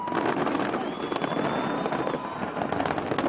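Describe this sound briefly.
Fireworks display: many shells bursting at once in a dense, continuous crackling with sharp bangs throughout.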